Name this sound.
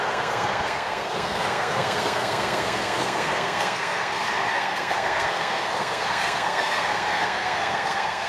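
train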